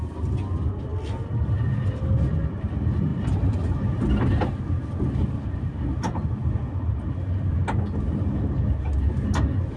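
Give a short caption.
Electric tram running on street track, heard from inside the front of the car: its traction motors whine up in pitch as it pulls away and speeds up, over a steady rumble of wheels on rails.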